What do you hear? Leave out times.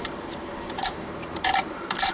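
Irregular sharp clicks and taps of metal parts being handled on an antique Singer 28K sewing machine.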